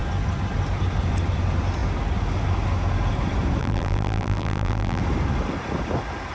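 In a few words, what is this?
vehicle engine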